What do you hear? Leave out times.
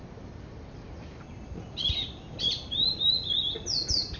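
Birds chirping.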